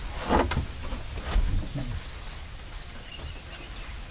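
Swamp ambience: a steady high insect drone with a few short faint bird chirps, and a few light knocks in the first two seconds.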